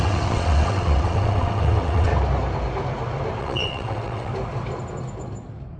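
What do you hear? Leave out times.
Heavy machinery running: a loud low rumble that starts abruptly.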